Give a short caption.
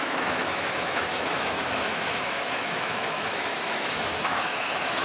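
Featherweight fighting robots driving and colliding in the arena: continuous motor noise with frequent metallic knocks and scrapes as they ram and shove each other.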